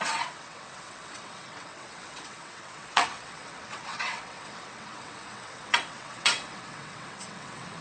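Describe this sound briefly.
A metal spoon stirring a cheese sauce in a nonstick frying pan, with irregular clinks and scrapes against the pan over a steady low sizzle.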